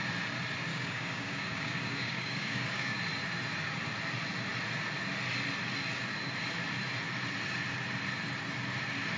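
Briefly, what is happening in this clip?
Turboprop airliner's engines running with the propellers turning fast. It is a steady, unchanging drone with a high, constant whine over it.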